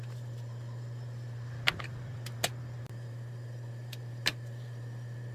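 A steady low hum, with a few sharp clicks and snaps of evergreen sprigs and twigs being handled: two close together about one and a half seconds in, then one more shortly after, and another past the middle.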